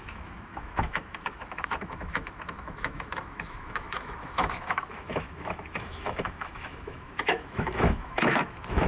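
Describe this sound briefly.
Scattered clicks, knocks and rattles of hand work in a car's engine bay: the battery earth-strap clamp is released and the battery is lifted out.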